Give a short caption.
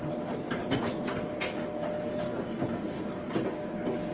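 Cab interior of a Tatra K2P tram standing at a stop.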